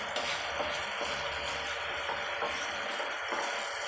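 Honey sauce bubbling and sizzling in a nonstick frying pan as a wooden spatula stirs through it, with a few light taps of the spatula on the pan. The frothing boil marks the sauce as having reached the right stage for adding the chicken.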